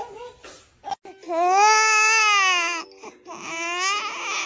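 Young infant's loud, high vocal squeals: one long drawn-out 'aah' lasting about a second and a half, then a second, shorter one.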